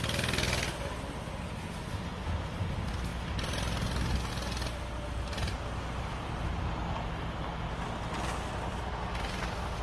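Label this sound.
go-kart engine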